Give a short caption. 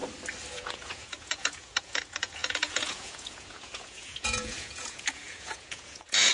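Knocks and clicks of a steel scooter exhaust pipe being handled and clamped in a bench vise.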